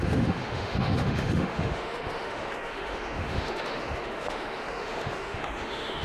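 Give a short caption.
Wind gusting over the camera microphone outdoors, a low rumbling buffet that comes and goes.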